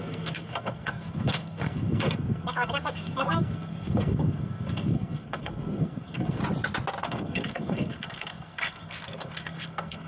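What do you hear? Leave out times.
Hand tools working on a ride-on mower's transaxle mounting.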